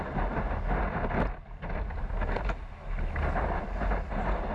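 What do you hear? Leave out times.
Loud, continuous rush of water spray and wind buffeting a camera mounted on the deck of a stand-up paddleboard as it rides a wave, with a few brief dips.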